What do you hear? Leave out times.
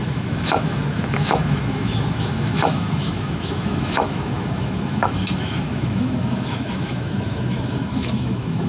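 Cleaver chopping an onion on a thick round wooden chopping board.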